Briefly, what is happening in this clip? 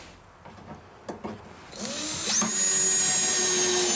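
Cordless drill driving a screw.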